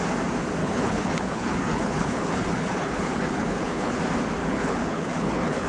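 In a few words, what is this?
fire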